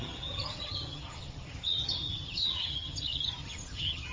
amb - outdoor rooster birds
ambiance, ambience, ambient, background-sound, birds, farm, field-recording, forest, galiza, nature, rooster, soundscape